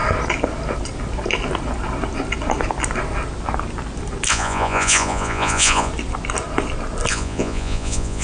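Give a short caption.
Close-miked wet chewing and lip smacking on a mouthful of whipped cream chocolate cake, with many short sharp mouth clicks.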